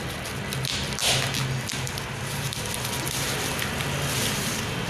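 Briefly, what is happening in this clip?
Thin plastic bag crinkling and rustling as it is handled.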